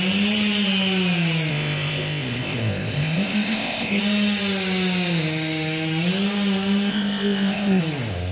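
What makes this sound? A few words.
power tool engine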